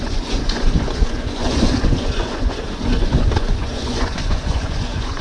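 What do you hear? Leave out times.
Wind buffeting the microphone and the rattle and knocks of a full-suspension mountain bike riding fast over a rough forest trail.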